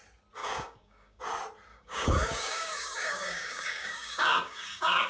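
A man breathing heavily: two short breaths, then a long strained groan that starts with a deep burst, and two loud short grunts near the end.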